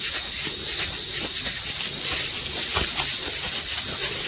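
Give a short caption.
Night insect chorus, crickets or katydids, as a steady high-pitched trill, with soft footsteps on a dirt trail.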